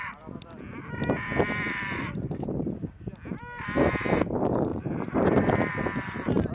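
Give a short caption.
Livestock calling.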